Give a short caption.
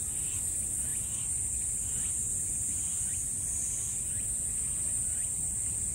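Summer cicadas droning steadily in one continuous high-pitched chorus, over a low outdoor rumble.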